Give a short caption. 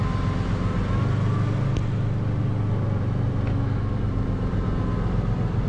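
Diesel engine of a tractor-trailer truck running at low speed: a steady low drone that drifts up and down a little in pitch as the driver works the throttle.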